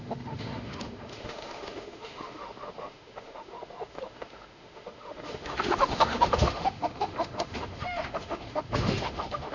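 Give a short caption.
Backyard hens clucking as they scratch about.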